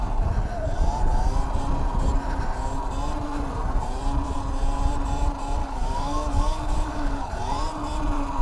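Electric dirt bike's 72-volt motor whining, its pitch rising and falling several times with the throttle, over a heavy rumble of wind on the handlebar camera's microphone.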